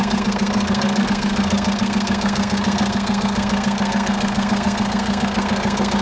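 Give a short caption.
Citroën Jumper's 2.2 HDi four-cylinder diesel idling with a steady diesel clatter.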